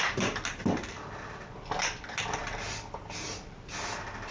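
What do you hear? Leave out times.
Aerosol can of high-heat spray paint hissing faintly in many short, quickly repeated bursts.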